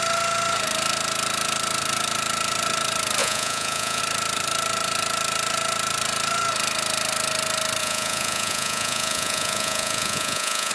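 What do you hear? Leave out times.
Small gas engine of a hydraulic log splitter running steadily, its pitch sagging briefly several times as it comes under load while logs are split.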